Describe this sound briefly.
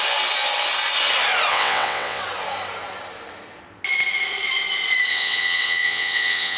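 A run of shop power tools cutting wood, joined by hard edits.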